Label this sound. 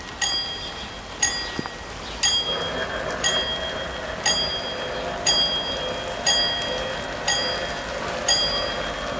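crossing bell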